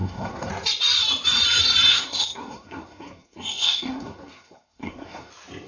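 Piglet squealing loudly as it is grabbed and held for deworming. One long high squeal comes about half a second in and a shorter one about three and a half seconds in, with lower pig sounds from the litter in between.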